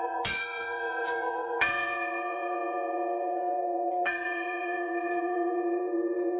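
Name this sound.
church bell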